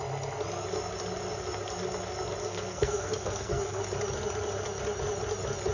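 KitchenAid Artisan stand mixer running at low speed, its dough hook kneading wet pizza dough in the steel bowl: a steady motor hum.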